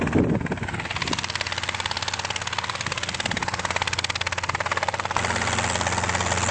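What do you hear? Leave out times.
Small Robinson helicopter running close by, its two-bladed rotor turning: a loud, dense, steady noise.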